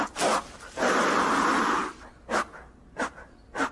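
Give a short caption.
Gila monster hissing.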